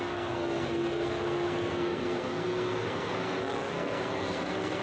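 Pickup-truck engines running, a steady drone that holds one pitch.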